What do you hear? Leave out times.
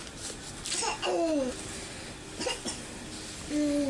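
A toddler's short wordless vocal sounds.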